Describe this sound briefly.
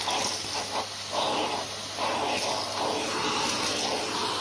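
Numatic Hetty cylinder vacuum running with its crevice tool drawn along carpeted stairs: a steady motor hum under a rushing suction hiss that changes as the nozzle is pressed to and lifted off the carpet, with quick clicks and rattles as small plastic pieces are sucked up the hose.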